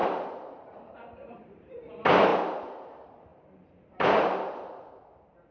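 Three handgun shots about two seconds apart, each followed by a long echo dying away in the enclosed indoor range.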